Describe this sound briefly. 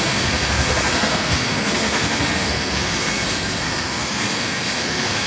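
Freight train of tank cars rolling past, a steady noise of steel wheels running on the rails.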